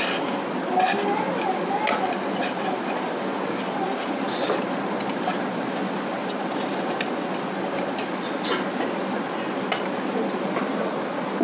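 A cloth wiping out the metal oil pan under a Juki industrial sewing machine: a steady rubbing with a few sharp clicks of metal, the loudest about one and a half seconds in.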